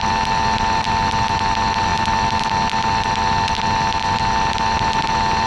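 Aircraft headset intercom audio during a full-power climb just after takeoff: a steady hum and hiss with frequent faint crackling clicks, several a second.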